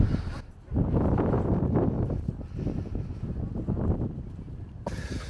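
Strong wind buffeting the microphone, a low, uneven rumble that stops abruptly near the end.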